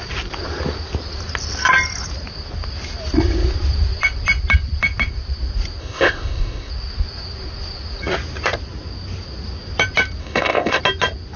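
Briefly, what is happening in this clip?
Hammer tapping perforated clay bricks down into mortar to level them: sharp knocks, some single and some in quick runs, a few with a short ringing clink. Occasional trowel scrapes on the mortar between taps.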